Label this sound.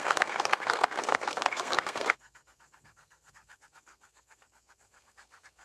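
applause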